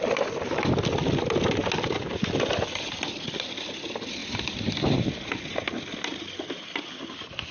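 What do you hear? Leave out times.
Light snow crunching and crackling under the small plastic wheels of a child's ride-on toy and her boots as she scoots along, with many sharp clicks and crunches.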